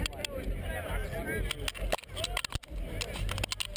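A handheld camera being jostled and handled: irregular knocks and rubbing right on the microphone, coming thicker in the second half, over a steady low rumble and faint crowd voices.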